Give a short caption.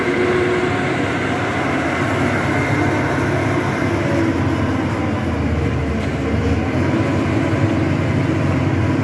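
Crawler excavator's diesel engine running steadily while the boom and bucket work.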